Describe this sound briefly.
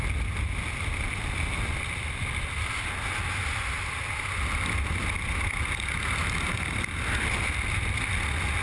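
Wind rushing over a helmet camera's microphone during parachute canopy flight.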